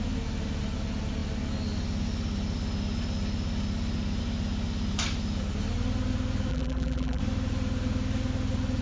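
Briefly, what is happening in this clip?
Forklift engine running steadily.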